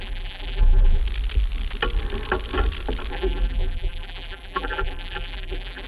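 Wind buffeting the microphone of a camera on a sailboat under way, a low rumble that comes in strongly about a second in and gusts on and off. Water rushes along the hull underneath, with a few light knocks from the boat's gear.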